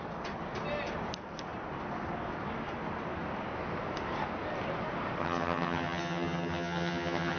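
Raging Bull roller coaster train rolling slowly on its steel track, a steady rumble that grows gradually louder, with a few sharp clicks.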